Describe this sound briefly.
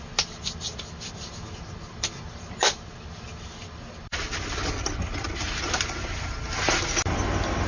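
A few sharp clicks of small objects handled on a table.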